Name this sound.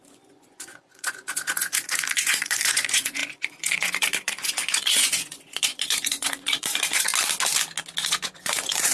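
scissors cutting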